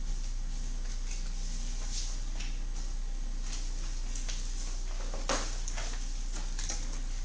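Steady low electrical hum under faint rustling and light taps, with one sharp knock about five seconds in as the camera is handled.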